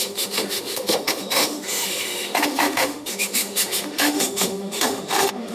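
A cordless drill driving fasteners into the underside of a bandsaw table's steel frame, in short runs, among many quick irregular clicks and knocks of metal parts.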